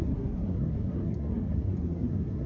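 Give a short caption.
Airbus A320 engines at takeoff thrust heard from inside the cabin during the takeoff roll and liftoff: a loud, steady, deep rumble.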